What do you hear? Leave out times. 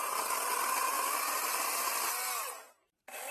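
Badger 40V brushless cordless chainsaw cutting into a downed tree trunk, its electric motor running with a steady whine under load.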